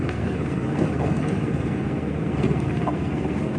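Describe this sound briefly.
Steady low outdoor rumble of wind on the microphone and choppy lake water against the shore rocks, with a few faint clicks.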